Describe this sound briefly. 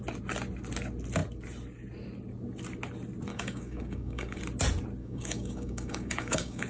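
Clear tape being pulled and torn from a small plastic desk tape dispenser, amid scattered light clicks and taps of the dispenser on a countertop.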